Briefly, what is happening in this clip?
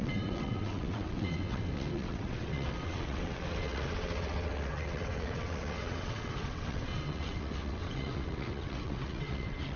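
Steam excursion train's tender and maroon passenger coaches rolling close past on jointed track, steel wheels clicking and clattering over the rail joints above a steady heavy rumble.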